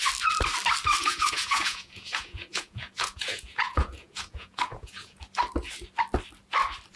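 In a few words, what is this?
goalkeeper gloves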